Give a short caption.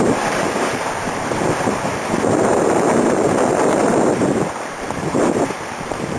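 Water rushing past the hull of a sailing trimaran under way, with wind buffeting the microphone.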